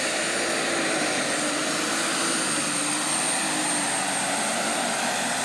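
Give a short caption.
Case IH Light Super Stock pulling tractor's turbocharged engine running at full power under load as it drags the weight-transfer sled, with a steady high whine over the engine note.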